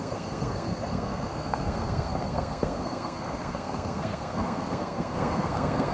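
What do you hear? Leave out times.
Continuous low rumbling of a pyroclastic flow, an avalanche of hot rock and ash pouring down the flank of Merapi volcano.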